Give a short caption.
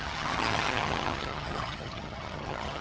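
Small waves washing up on a sandy shore.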